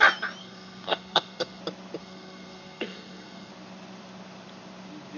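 Chihuahua chewing bubble gum with its mouth opening and closing: a quick run of sharp, wet mouth smacks and clicks in the first two seconds, then one more about three seconds in.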